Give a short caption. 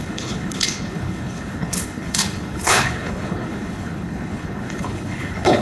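A few sharp clicks and knocks of hard parts as hands handle an inspection camera's wheeled tray at its pole mount.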